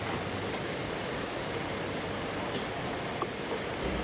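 Steady, even rush of outdoor background noise from the footage's own sound, with no distinct events in it.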